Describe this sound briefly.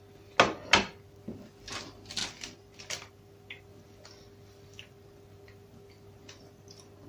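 Tabletop handling noise.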